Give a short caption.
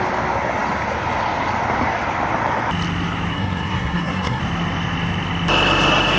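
Freightliner heavy wrecker running with road and traffic noise as it moves along the roadside carrying a damaged arrow-board sign on its boom.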